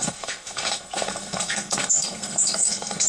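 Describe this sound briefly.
Irregular light clicks, taps and rattles from a camera mount being handled and raised.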